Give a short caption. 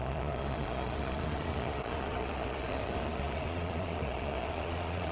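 Indian Railways diesel locomotive and its passenger coaches passing at close range.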